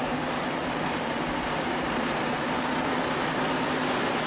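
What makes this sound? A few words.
truck engine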